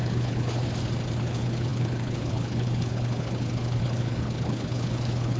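Open refrigerated dairy case in a supermarket, its refrigeration running with a steady low hum.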